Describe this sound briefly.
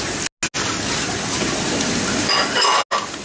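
A steady hiss throughout, with a few brief rustles and mouth sounds as a piece of fruit is peeled and eaten.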